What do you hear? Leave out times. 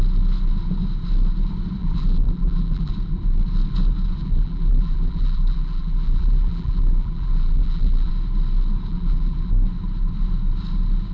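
Jeep driving steadily along a gravel dirt road: a loud, continuous low rumble of engine and tyres on gravel, with a faint thin whine above it.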